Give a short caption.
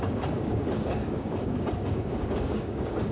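Alishan Forest Railway train running through the forest, with steady rolling noise and the clatter of its wheels on the narrow-gauge track.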